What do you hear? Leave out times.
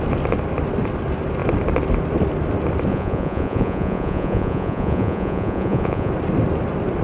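Steady road noise of a car driving on a wet road, heard from inside the cabin: a low rumble of tyres and engine with rain noise.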